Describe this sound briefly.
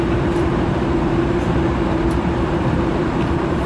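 Running noise inside a JR 185 series electric train: a steady rumble of wheels on rail with a humming tone that sinks slowly in pitch.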